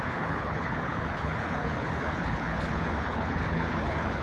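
Steady road traffic noise from a city street, with a low engine hum that comes and goes.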